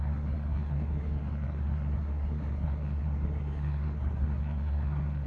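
Steady low rumble of a car driving through a road tunnel, heard from inside the cabin: tyre and engine noise at cruising speed.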